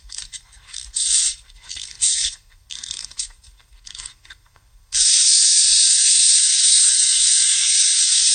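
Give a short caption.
Clockwork wind-up toy.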